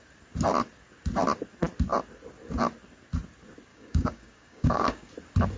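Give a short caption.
Korean bullhead catfish croaking while held in forceps.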